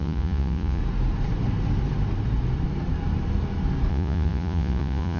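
Steady low rumble of road and engine noise heard from inside a moving car's cabin, driving on a wet road.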